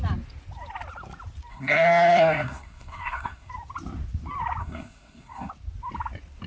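Farm animals calling: one loud, wavering bleat lasting nearly a second about one and a half seconds in, with shorter, quieter calls scattered around it.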